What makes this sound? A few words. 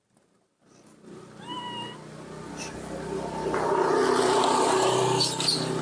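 monkey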